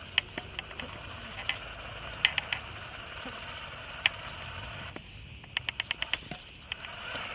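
Scale RC crawler crawling, with scattered light clicks and ticks over a faint steady background and a quick run of about six ticks near the end.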